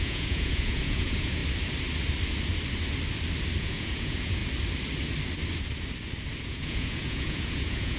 Cvrčci na louce nad Václavicemi